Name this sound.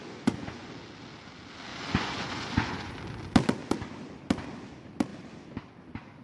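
fireworks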